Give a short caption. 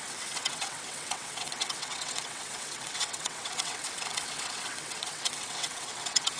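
Dwarf hamster gnawing at a millet spray, cracking the seeds in quick, irregular little clicks.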